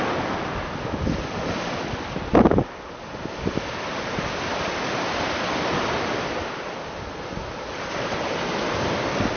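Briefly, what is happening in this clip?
Small Black Sea waves breaking and washing up onto a sandy beach.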